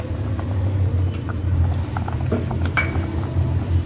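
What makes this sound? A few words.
ladle and pot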